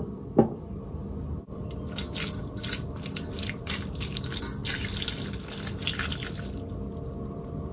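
Two short knocks near the start, then water poured from a mug onto dry kibble in a stainless steel bowl, splashing and trickling for several seconds before stopping.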